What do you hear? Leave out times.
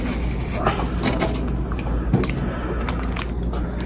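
Scattered rustling and crinkling clicks of a small plastic sauce packet being handled and torn open, over a steady low hum.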